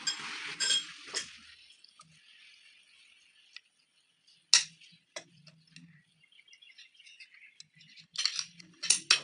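Metal spoons clinking against glass bowls and a plastic tub as diced melon is scooped and served. A few sharp clinks about halfway through and a quick cluster near the end, with quiet scraping and handling between.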